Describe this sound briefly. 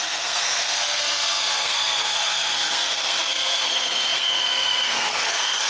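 Corded electric chainsaw running and cutting into a wooden carving block, its motor whine dipping and rising in pitch as the chain bites into the wood and eases off.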